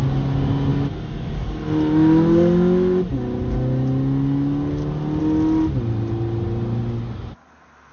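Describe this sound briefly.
Volkswagen Polo GTI's 2.0 TSI turbocharged four-cylinder engine, heard from inside the cabin, pulling hard through the gears: the note climbs in each gear and drops at each upshift.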